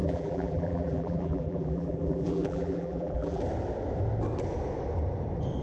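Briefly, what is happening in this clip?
Squash rally: a series of sharp knocks as the ball is struck by the racquets and smacks off the court walls.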